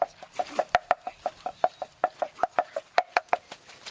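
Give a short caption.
Wooden pestle pounding in a mortar.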